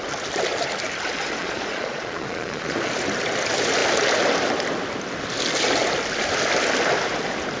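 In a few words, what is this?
waves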